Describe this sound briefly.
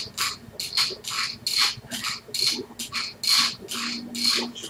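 Gazelle glider working under steady strides.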